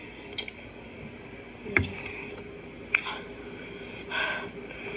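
A person blowing out two hard breaths through pursed lips, the huffing of a mouth burning from very spicy noodles. Before them, a thump about one and a half seconds in and a sharp click a second later.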